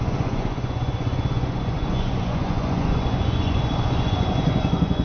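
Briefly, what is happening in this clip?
Honda Dio scooter on the move through traffic: a steady, heavy rumble of wind, road and engine noise. A few short high-pitched tones cut in over it.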